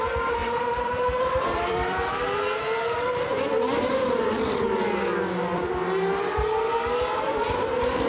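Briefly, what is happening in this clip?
Formula 1 cars' 2.4-litre V8 engines running at high revs on track. Their engine notes fall and rise in pitch through gearshifts and corners, with more than one car heard at once.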